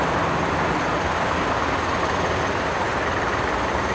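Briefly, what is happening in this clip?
Class 20 diesel locomotives, with English Electric engines, running steadily as they haul a weedkiller train slowly toward the listener.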